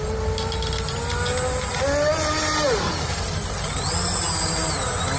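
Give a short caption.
Atomic 27.5-inch RC catamaran's water-cooled brushless motor whining as the boat runs on the water.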